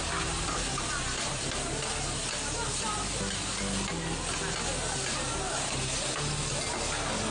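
Noodles frying on a hot teppanyaki griddle with a steady sizzle, while metal spatulas scrape and clack against the steel plate as they are tossed, in sharp irregular clacks about once or twice a second.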